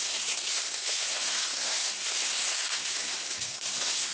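Clear plastic bag crinkling as it is handled and pulled open by hand, an irregular run of crackles.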